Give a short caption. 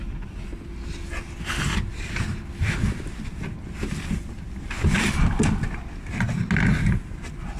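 Handling noise from hands working in a car's engine bay: scattered rustles, light knocks and clicks as plastic retaining clips for the scuttle gasket are pushed into place.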